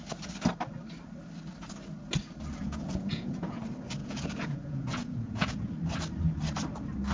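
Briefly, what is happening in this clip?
Kitchen knife cutting raw squash on a chopping board.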